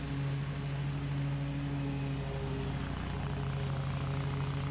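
DEWALT X548 stand-on zero-turn mower's 26 hp Kawasaki EFI engine running steadily as the mower drives across the lawn, a steady low engine hum.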